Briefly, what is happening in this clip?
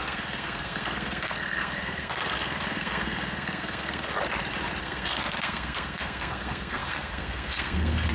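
A steady low mechanical drone like a running motor, with scattered knocks and clatters.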